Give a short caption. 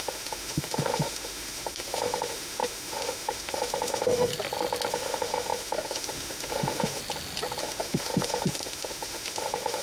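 Underwater ambience picked up through a camera housing: scattered sharp clicks and crackle.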